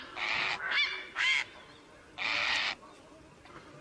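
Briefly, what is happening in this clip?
A run of animal sounds: faint crackling display sounds of greater sage-grouse on a lek.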